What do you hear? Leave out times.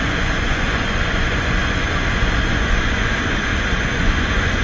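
Steady cabin noise inside a BMW F10 M5 driven on a track: a low, even engine drone under a hiss of tyre and wind noise.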